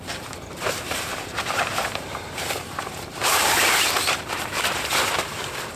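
A person moving about and handling gear at a pickup truck's open door: scattered footsteps and rustling, with one louder rasping rustle lasting about a second, a little past the middle.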